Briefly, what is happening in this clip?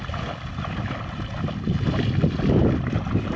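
Shallow muddy water splashing and sloshing as a woven bamboo basket is swept and pushed through it, with wading legs churning the water.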